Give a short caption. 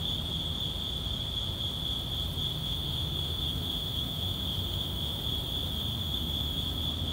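A steady, unbroken, high-pitched chorus of night insects, with a low rumble underneath.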